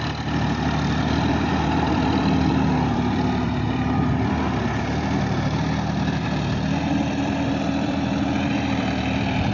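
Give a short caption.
A compact diesel tractor engine running under load, growing steadily louder as it comes closer.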